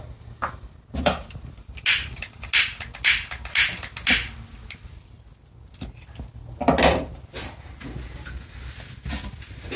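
A run of five sharp clicks about half a second apart, then a duller knock and quieter tapping and handling from small objects being worked on a wooden workbench.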